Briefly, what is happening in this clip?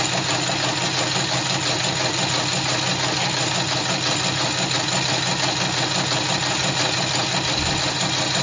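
Portable CNY computerised embroidery machine, covers off, stitching a design: a steady, rapid, even clatter of the needle bar and rotary hook driven by its motor.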